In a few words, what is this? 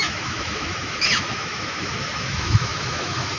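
animal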